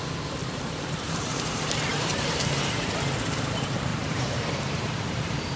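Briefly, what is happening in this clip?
A motor vehicle engine running over steady traffic noise.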